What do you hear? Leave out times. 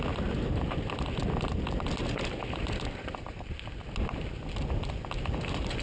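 Mountain bike riding fast down a rocky dirt singletrack, heard on the action camera: a steady low rumble of wind and tyres on dirt.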